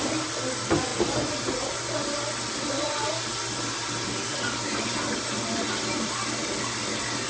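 Kitchen faucet running steadily into the sink while dishes are washed, with a sharp clink of a dish about half a second in.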